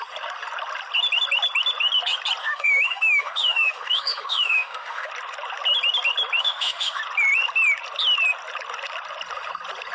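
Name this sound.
thrush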